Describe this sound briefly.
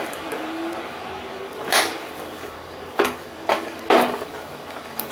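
Metal clinks and knocks of hand tools and loose parts being handled on a workbench, scattered and irregular.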